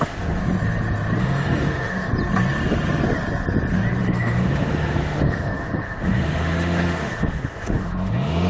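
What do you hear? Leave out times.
Off-road SUV engine, a Jeep Cherokee XJ, revved in repeated short bursts as it works through deep mud and water.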